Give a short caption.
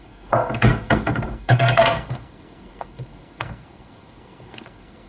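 Kitchen knife slicing a block of cheese on a wooden cutting board: the blade knocks and scrapes on the board in a busy run early on.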